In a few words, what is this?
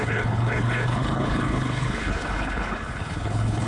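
vehicle engine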